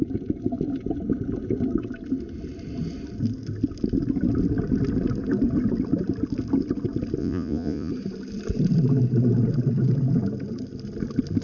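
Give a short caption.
Underwater sound of a scuba diver breathing through a regulator.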